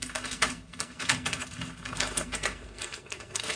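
Clear plastic bag crinkling and crackling in irregular clicks as it is handled and opened by its taped flap.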